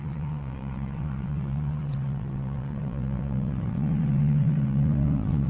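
2020 Chevrolet Corvette Stingray's 6.2-litre V8 idling, heard from inside the cabin as a steady low hum that slowly grows louder.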